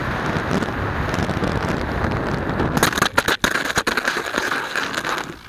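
Air rushing over the microphone of a small RC foam flying wing's onboard camera as it skims low over snow. About three seconds in, a quick cluster of knocks as it touches down, then a skidding rush for a couple of seconds that stops as the plane comes to rest.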